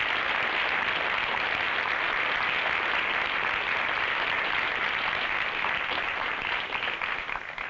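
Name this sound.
audience applause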